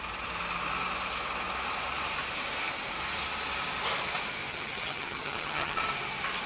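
Pellets pouring in a steady stream from a model silo chute into a plastic toy trailer, a continuous rushing hiss that grows brighter about halfway through, over a low steady hum.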